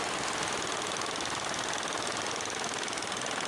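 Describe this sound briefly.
Boat engine running steadily, with a fast, even pulsing.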